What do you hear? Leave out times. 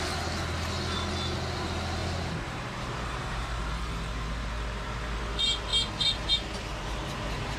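Busy road traffic: vehicle engines running with a steady low hum, and horns sounding, late on as a quick string of short beeps.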